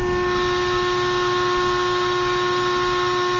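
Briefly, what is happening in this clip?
Hydraulic pump of a 190-ton CNC press brake running with a steady whine, switched on and ready to bend.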